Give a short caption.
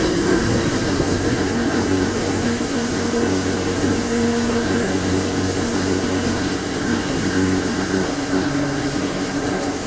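2015 Aprilia Tuono V4R's V4 engine through its stock exhaust while riding.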